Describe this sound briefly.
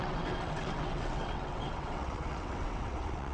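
Motorcycle riding on a highway.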